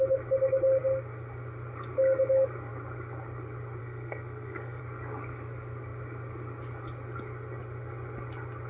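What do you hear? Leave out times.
Morse code from the KPH San Francisco coast station received on a shortwave SDR in upper sideband.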